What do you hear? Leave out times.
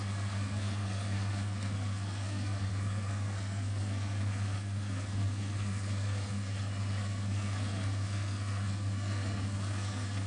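Water spinach sizzling as it is stir-fried in a wok, a steady hiss over a constant low hum.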